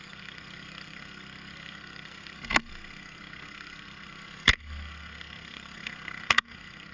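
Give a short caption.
Suzuki King Quad 750 ATV on tracks, its single-cylinder engine running steadily on the trail. Several sharp knocks break in.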